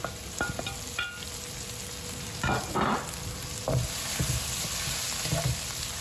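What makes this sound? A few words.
stir fry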